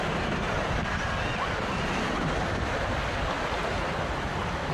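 Sea surf washing steadily onto a sandy beach, with wind buffeting the microphone.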